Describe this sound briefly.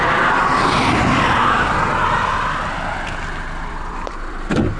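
A road vehicle passing by.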